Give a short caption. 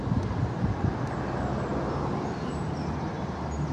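Outdoor ambience: a steady low rumble of distant road traffic with small birds chirping.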